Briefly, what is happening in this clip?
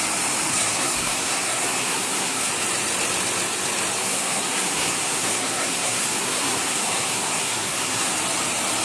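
A freshly serviced 6105-series Chinese six-cylinder diesel engine of a generator set, running steadily at constant speed.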